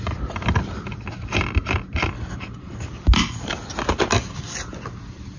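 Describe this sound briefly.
Handling noise from a portable DVD player being set up: sharp plastic clicks and taps with short bouts of scraping and rustling between them, about a dozen events with quiet gaps.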